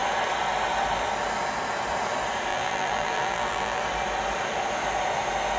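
Electric heat gun running steadily, its fan blowing a constant rush of air as it heats a mass airflow sensor's intake-air temperature element.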